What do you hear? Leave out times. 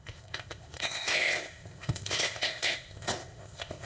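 Packing sounds: plastic candy wrappers and shredded-paper box filler crinkling and rustling in irregular bursts as items are handled and packed into a small cardboard box.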